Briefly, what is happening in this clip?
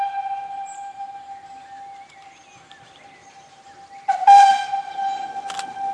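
Whistle of a narrow-gauge steam locomotive.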